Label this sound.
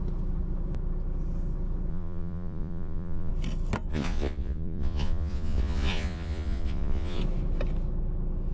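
engine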